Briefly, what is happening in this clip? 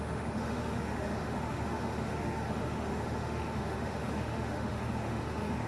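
Old International semi truck's diesel engine running steadily while driving at highway speed, heard from inside the cab as a dense, even drone with road noise.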